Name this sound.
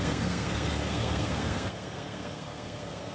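car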